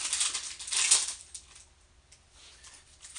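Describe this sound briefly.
Foil wrapper of a baseball card pack being torn open and crinkled by hand.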